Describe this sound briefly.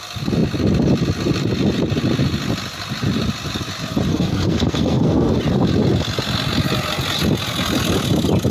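Fiat 640 tractor's four-cylinder diesel engine running as the tractor drives across a field, loud and uneven.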